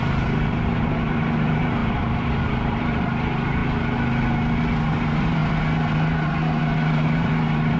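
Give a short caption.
Small engine of a PermaGreen Triumph ride-on spreader-sprayer running steadily as the machine drives across the lawn.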